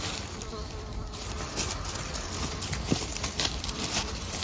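Month-old puppies' paws pattering and rustling over dry pine needles and leaf litter, with a few sharper crackles of twigs and leaves.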